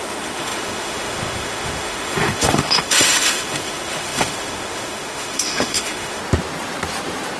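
Small steel differential parts, a pinion shaft and its roll pin, clicking and clinking lightly as they are handled, over a steady hiss. There are two short clusters of clicks, about two and a half and five and a half seconds in, and a couple of the clinks ring briefly.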